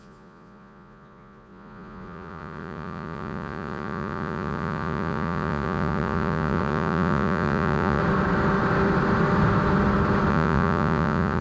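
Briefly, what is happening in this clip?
Brushless electric motor and propeller of an AtomRC Dolphin FPV plane, a steady whine and buzz.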